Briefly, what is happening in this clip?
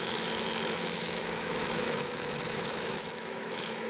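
Star Strimmer fence-line trimmer running steadily with a hum, its spinning heads cutting grass along a fence.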